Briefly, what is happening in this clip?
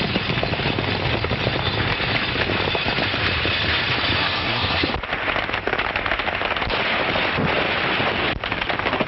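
Horse-drawn stagecoach on the move: a dense rattle of the team's rapid hoofbeats and the coach's wheels.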